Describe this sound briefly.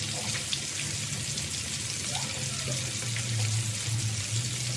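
Fish pieces deep-frying in hot oil in a wok.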